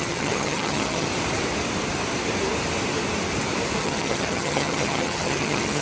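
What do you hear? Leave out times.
Fast, rocky mountain river rushing over stones: a steady white-water noise.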